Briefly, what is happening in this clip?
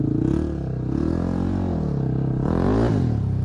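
Quad bike (ATV) engines running and revving, the engine note rising and falling in pitch again and again.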